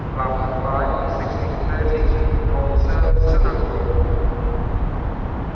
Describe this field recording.
Slightly outside Newcastle Central Station. Newcastle upon Tyne. Trains arrival and speakers call.